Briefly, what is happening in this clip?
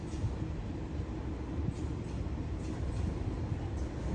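Double-deck electric passenger train passing slowly on the tracks: a steady low rumble and motor hum, with scattered brief high clicks and squeaks from the wheels.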